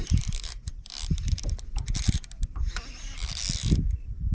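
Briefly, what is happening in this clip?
Baitcasting reel being cranked while a fish is on the line, its gears whirring and clicking in quick repeated strokes.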